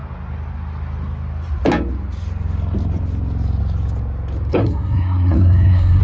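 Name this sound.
paint can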